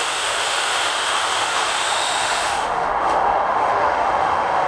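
Battery-powered electric chainsaw running with a rising whine, then stopping sharply about three seconds in, over a steady rushing background noise.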